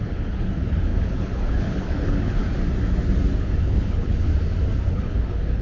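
Steady low rumble of city street traffic on wet roads, with faint voices of passers-by.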